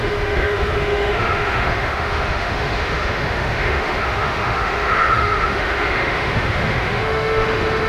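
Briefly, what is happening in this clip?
Jet airliner engines running: a steady rumble with a faint whine that wavers slightly in pitch.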